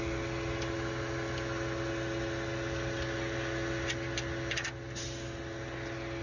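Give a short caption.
Concrete boom pump truck's diesel engine running steadily, with a constant droning hum and a few light clicks.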